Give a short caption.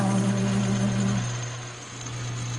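Metal lathe running steadily, its motor and drive humming as it spins a brass bar.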